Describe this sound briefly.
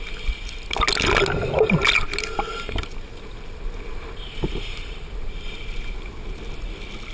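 Water splashing and gurgling against a camera held at the waterline as a snorkeling spearfisher surfaces and swims.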